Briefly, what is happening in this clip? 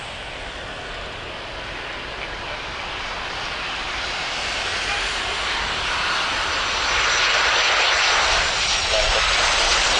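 Boeing 737-800 airliner with its two CFM56 turbofan engines, landing.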